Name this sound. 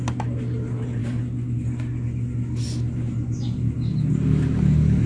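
hum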